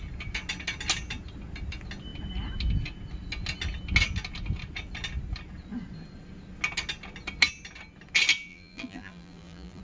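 Metallic clicking and clinking of a wrench and bolt being worked loose on the steel frame of a trailer dolly, in several bursts of rapid clicks.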